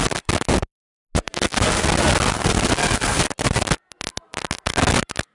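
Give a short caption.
Loud static-like hiss cutting in and out in blocks, broken by gaps of dead silence: the recording's audio is glitching and dropping out.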